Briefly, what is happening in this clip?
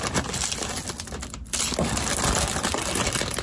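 Thin plastic packaging crinkling and tearing in long stretches as a plastic-wrapped wrap and a bubble tea straw are unwrapped.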